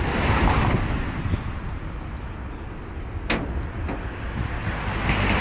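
Wind buffeting the microphone with a steady low rumble. Traffic on the bridge's road deck comes and goes as two hissing swells, one about half a second in and one near the end as a car passes. Two sharp clicks sound a little past halfway.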